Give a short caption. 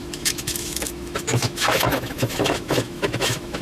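A utility knife scoring paper-faced foamboard along a steel ruler, in two long drawn strokes, among sharp clicks and scrapes as the metal ruler and the board are handled on the cutting mat.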